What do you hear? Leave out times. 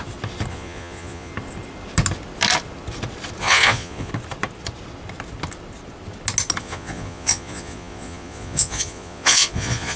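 Small flush cutters snipping the metal connecting strips on the cells of a Dyson V8 lithium-ion battery pack: irregular sharp metallic clicks, some in quick pairs. The strips are cut back so they are less likely to short the cells.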